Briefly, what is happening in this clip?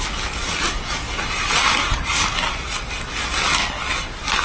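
Tent fabric rustling and scraping in irregular handfuls as the tent is rolled up and stuffed into its stuff sack.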